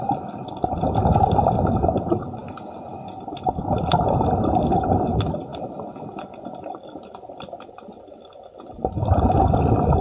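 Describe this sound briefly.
Diver's breathing regulator underwater.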